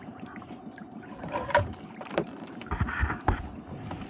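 Water splashing and dripping as a lobster pot is hauled out of the sea against the side of a small boat, with scattered knocks of the pot and rope on the hull. The loudest knock comes a little under two seconds in, and a short wash of water with low thumps about three seconds in.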